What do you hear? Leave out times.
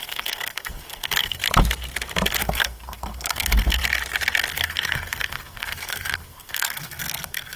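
Work with a screwdriver under a car: faint clicking, scraping and rattling on the fasteners and the plastic undertray.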